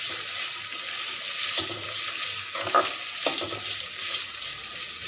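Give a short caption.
Sliced onions sizzling in hot oil in a metal kadai as they are sautéed, stirred with a slotted metal spoon.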